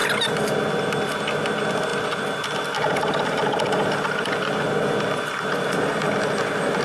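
Scattered light clicks and knocks of hands working the plastic door trim panel and its screws on a Ford E-Series van door, over a steady low hum; the clicks bunch up around the middle.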